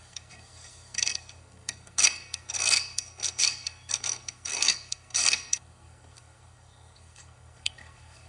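A small metal tool scraping the rough cast body of a Carter BBD carburetor in a run of short scratching strokes, stopping about five and a half seconds in. A steady low hum lies underneath.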